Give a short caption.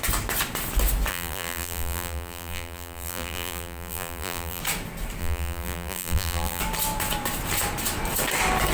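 Tarot deck being shuffled by hand: a steady run of soft card clicks and riffles, with a few sharper snaps of the cards.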